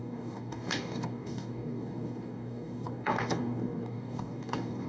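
Tarot cards being laid out and turned over on a table: a few light clicks and snaps, one about half a second in and a quick cluster near the middle, over a low steady hum.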